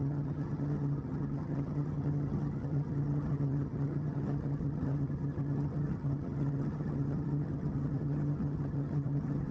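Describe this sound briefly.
Steady cabin noise of a Boeing 757-200 in flight, its Pratt & Whitney PW2037 turbofans and the airflow over the fuselage giving a constant loud drone with a strong low hum and a rushing hiss.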